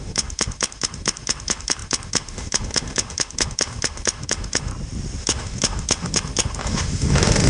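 Paintball marker firing in rapid, even strings of shots, about four or five a second, with a short break about five seconds in before a few more shots. Near the end, dry leaves rustle and crunch underfoot as the player moves.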